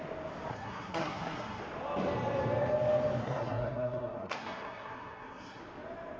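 Ice hockey play in a large, echoing rink: two sharp impacts, about three and a half seconds apart, ring through the hall. Between them come distant players' shouts.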